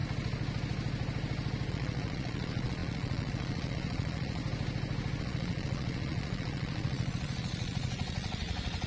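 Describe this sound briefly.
Engine-driven circular saw bench (portable sawmill) running steadily while its large blade rips logs lengthwise, a fast even engine beat underneath.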